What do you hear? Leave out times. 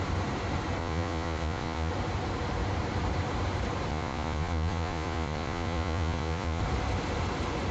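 KiHa 183 diesel railcar engines idling at the platform: a steady low rumble.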